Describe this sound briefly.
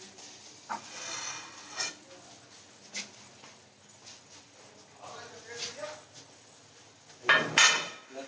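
Indistinct talking in the room.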